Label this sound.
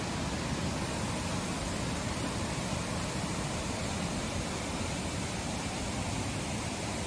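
stream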